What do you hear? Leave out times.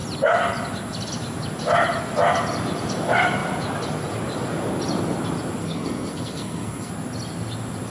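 A dog barking: about ten short single barks and small clusters at irregular intervals, over a steady low background noise.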